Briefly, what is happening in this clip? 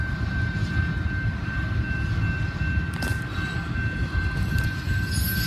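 Union Pacific double-stack container freight train rolling through a grade crossing: a steady low rumble of the passing cars with a thin, steady high-pitched whine over it, heard from inside a car.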